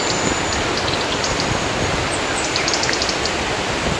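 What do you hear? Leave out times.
Outdoor ambience: a steady low background rumble with faint, high bird chirps in short quick runs.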